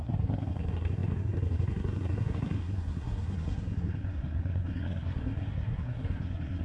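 Harley-Davidson Sportster Roadster's air-cooled V-twin engine running steadily.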